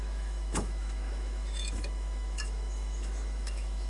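A few light clicks and taps of a steel mason's trowel on mortar and brick tiles while mortar is being scooped and spread, over a steady low hum.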